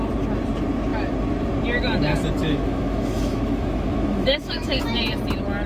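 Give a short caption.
Steady low rumble of a car running, heard inside the cabin, with people's voices talking over it.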